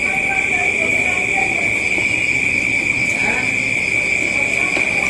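Steady, high-pitched insect chirring that does not let up, like a cricket chorus.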